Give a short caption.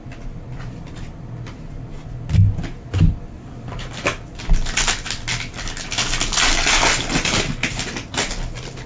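2016 Panini Donruss soccer trading cards being flipped through by hand, giving two stretches of sliding, rustling card-on-card noise, with a handful of short soft thumps in between.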